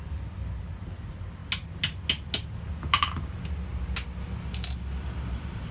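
Light, sharp metal-on-metal taps and clinks of small steel pieces against a steel block, about ten irregular strikes over three seconds starting about one and a half seconds in, the loudest near the end, over a steady low hum.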